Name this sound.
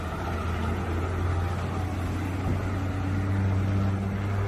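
car engine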